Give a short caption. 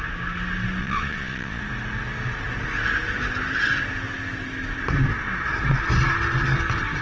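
BMW E36 325i's stock M50 straight-six heard from inside the cabin, its pitch rising and falling as the car is driven hard, with tyres squealing as the car slides.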